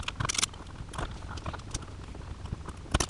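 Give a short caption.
Scattered clicks and small metallic clinks of pliers working electrical wire and a new wall outlet as the wire is stripped, bent and hooked onto the outlet's screw terminals.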